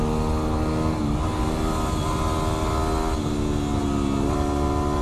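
Yamaha WR250R's single-cylinder engine running at a steady road speed, its note stepping slightly in pitch a few times as the throttle changes. Heavy low wind rumble on the helmet-mounted microphone.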